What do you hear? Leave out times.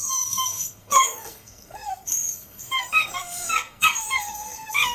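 Two puppies play-fighting, making a run of high-pitched yips and whiny squeals.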